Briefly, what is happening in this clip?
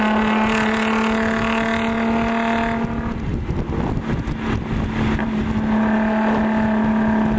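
Supercharged 3.0-litre V6 of an Audi S4 with an AWE Touring exhaust, heard from inside the cabin on track.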